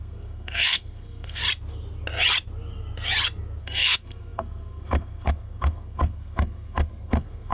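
Five rasping scrapes, each under half a second and a little under a second apart, followed about halfway through by a steady run of sharp clicks, roughly three a second.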